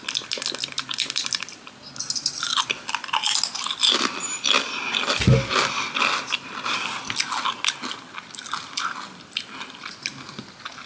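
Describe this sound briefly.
A person crunching and chewing Doritos tortilla chips: runs of small crisp crunches.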